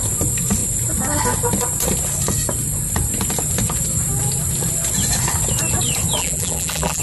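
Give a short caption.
Chickens clucking and chirping faintly, with scattered clicks and knocks from goat kids feeding at a hand-held milk bottle.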